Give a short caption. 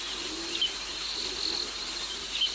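Night bush chorus: insects chirring steadily on one high note.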